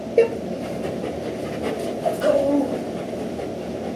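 A Doberman panting steadily, with one sharp click about half a second in and a short whine about two and a half seconds in.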